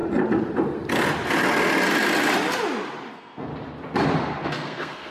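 Socket ratchet clicking rapidly as the hinge bolts of a steel truck-cab door are backed out, then a single metal clank a little past three and a half seconds in as the door comes free.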